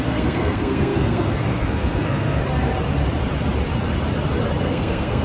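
Steady low rumble and hiss of background noise, with no single distinct event standing out.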